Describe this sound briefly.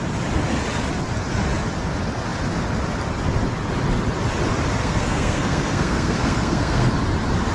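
Ocean surf washing over a rock ledge.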